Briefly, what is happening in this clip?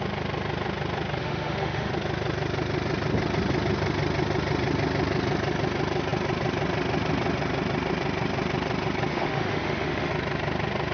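Massey Ferguson 65 tractor engine running steadily at idle.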